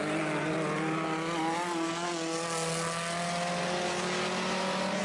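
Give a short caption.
Four-cylinder Pony Stock race car engines running at steady, moderate revs, several engine notes overlapping and slowly rising and falling in pitch.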